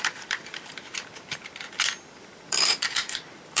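Scattered sharp plastic clicks and rattles from a cordless drill's battery pack being taken apart by hand, as its retaining clips and springs are pulled out of the cell holder. The loudest clicks come in a quick cluster about three quarters of the way through.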